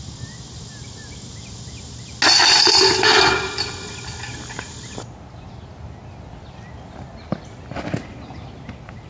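A flying disc strikes the chains of an Innova disc golf basket about two and a half seconds in: a sudden metallic crash, then the chains clanging and rattling as they die away over about a second.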